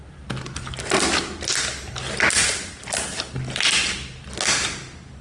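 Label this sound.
slime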